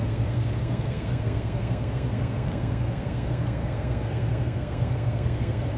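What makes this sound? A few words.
electric motor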